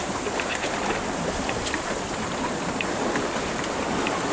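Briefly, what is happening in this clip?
Sea water rushing and splashing along the hull of a Hallberg-Rassy 29 sailboat under way, with wind on the microphone. The noise is steady, with scattered short ticks.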